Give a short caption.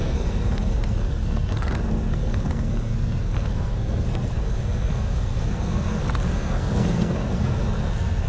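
Go-kart engine running hard on track, heard close up from onboard, its pitch rising and falling a little through the lap.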